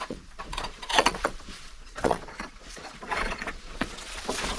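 Footsteps and scuffs of people scrambling over loose lava-rock boulders, with rocks knocking together and clothing and a backpack rustling. A few sharper knocks stand out, about a second in and a little past two seconds in.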